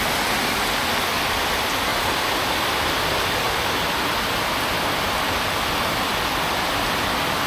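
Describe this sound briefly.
Heavy rain pouring down steadily as one even, dense hiss.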